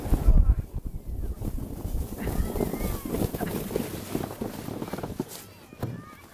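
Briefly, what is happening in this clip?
A sled sliding down a snowy slope, with rushing wind on the microphone.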